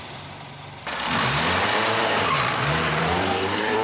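Car engine idling, then revving hard about a second in as the car pulls away, its pitch rising, dropping and rising again through the gears.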